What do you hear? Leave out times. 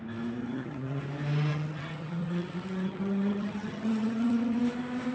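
Berlin S-Bahn class 485 electric train accelerating away from a station. Its electric drive whines in several tones at once that climb steadily in pitch, with wheel and track noise building as it picks up speed.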